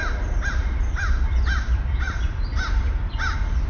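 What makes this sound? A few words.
crow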